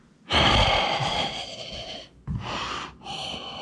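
A man breathing out hard, three breathy gasps close to the microphone, the first the loudest and longest.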